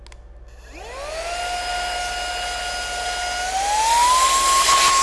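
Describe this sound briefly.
Battery-powered electric air duster starting up.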